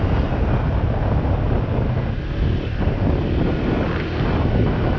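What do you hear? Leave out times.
Honda PCX scooter's single-cylinder four-stroke engine running as it is ridden, with steady road and wind noise on the microphone.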